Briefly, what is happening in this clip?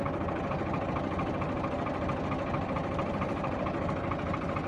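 New Holland tractor's diesel engine idling steadily.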